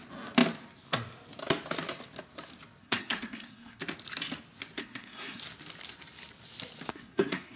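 Hard plastic parts of a Canon iR 1024 photocopier developing unit clicking and knocking irregularly as they are handled and pried apart, with newspaper rustling underneath.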